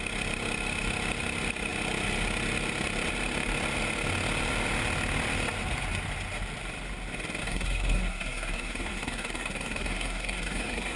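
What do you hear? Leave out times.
Go-kart engine running under way, heard on board.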